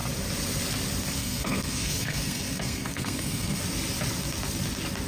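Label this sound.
stir-frying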